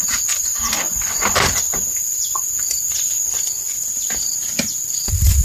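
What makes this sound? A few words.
insects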